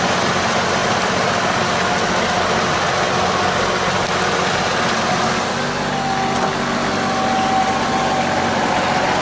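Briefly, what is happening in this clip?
Kubota KL270 tractor's diesel engine running steadily under load as it pulls a rotary drive harrow through a flooded rice paddy, with the harrow churning the muddy water.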